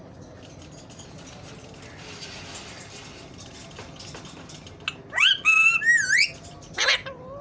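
Alexandrine parakeets calling: a quick run of loud whistled calls that bend and warble in pitch starts about four and a half seconds in, followed by one shorter falling call about two seconds later.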